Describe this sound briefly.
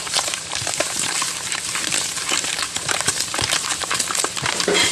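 Wooden spoon stirring and scraping a butter, sugar and egg mixture around a plastic bowl: a continuous dense run of quick scrapes and small knocks as the mixture is creamed.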